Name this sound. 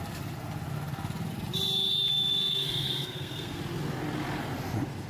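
toy car motor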